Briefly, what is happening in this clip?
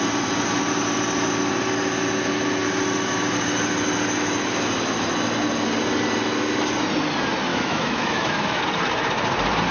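Cummins L10 inline-six diesel of a WhiteGMC garbage truck running as the truck pulls up, with a few sharp clicks.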